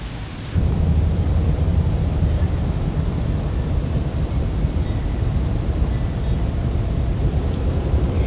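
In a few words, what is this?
outdoor ambience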